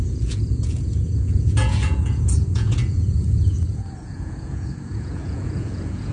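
Scattered clicks and rustles over a low rumble, which drops away about three and a half seconds in and leaves faint outdoor background noise.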